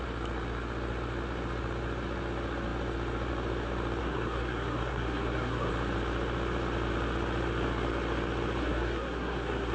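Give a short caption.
Same Explorer 90 tractor's diesel engine running steadily under load while it pulls a five-shank subsoiler through the ground, growing gradually louder as the tractor comes closer.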